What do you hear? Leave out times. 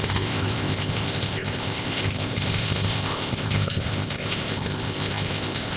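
Cornflour-coated chicken strips sizzling steadily as they shallow-fry in hot oil over medium heat.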